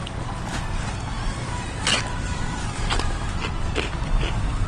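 A crunchy cauliflower pizza crust bitten into, with one sharp crunch about two seconds in, followed by a few softer crunches of chewing over a steady low rumble.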